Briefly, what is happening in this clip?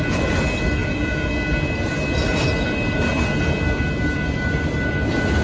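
Norfolk Southern freight train of autorack cars rolling steadily past at close range, a continuous rumble with irregular wheel clatter. Several steady high-pitched tones ring above it.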